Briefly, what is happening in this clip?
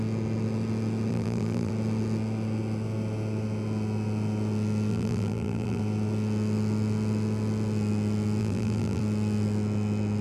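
Steady hum of a radio-controlled P-47 model's electric motor and propeller in flight, picked up onboard, with a rush of wind noise over it.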